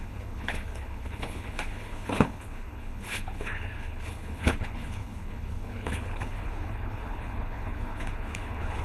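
Rustling and handling sounds of a person putting on and lacing a lace-up boot: scattered light clicks, with two sharper knocks about two and four and a half seconds in, over a steady low hum.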